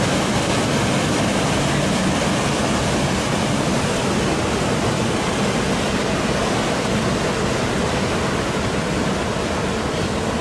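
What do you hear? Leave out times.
Paddle wheels of the 1906 paddle steamer Blümlisalp churning the lake water as the ship pulls away from the landing stage.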